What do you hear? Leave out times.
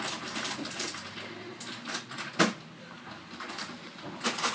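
Close rustling and crackling handling noise from the phone rubbing against the cat's fur, in two spells.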